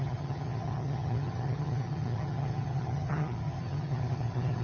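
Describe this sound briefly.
Front-loading washing machine spinning up in two stages.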